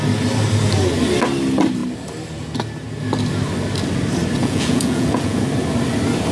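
Two sharp knocks close together, a plastic hot glue gun being set down on the craft table, followed by a few light clicks of handling. A steady low rumble runs underneath.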